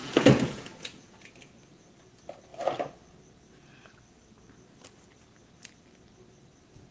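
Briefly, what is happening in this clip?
Close handling noise of a clear plastic nail-swatch stick and a small powder jar.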